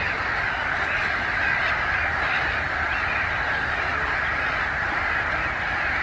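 A steady, dense background chorus of many distant waterbirds calling all at once, blending into one continuous wash with no single call standing out.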